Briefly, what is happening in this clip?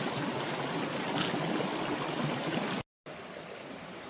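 Stream water running over rocks, a steady rushing.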